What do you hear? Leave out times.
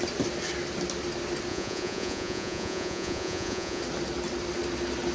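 A steady background hum with one held tone.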